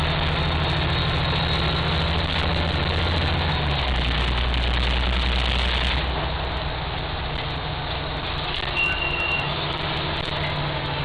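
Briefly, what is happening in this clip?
Volvo 7700A articulated city bus heard from inside while under way: its engine and drivetrain drone loudly, the low pitch changing in steps several times.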